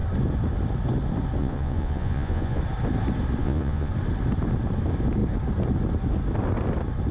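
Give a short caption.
Steady wind buffeting a moving camera's microphone while cycling at speed: a loud, even low rumble.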